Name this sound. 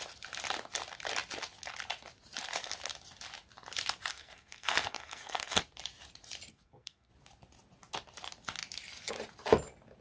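plastic bag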